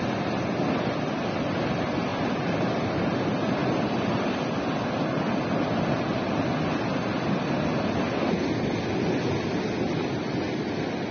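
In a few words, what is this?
rushing water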